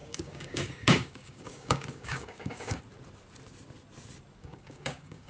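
Back-cover clips of a Lenovo Yoga Tablet 10 snapping into place as fingers press along the cover's edge: several sharp separate clicks, the loudest about a second in.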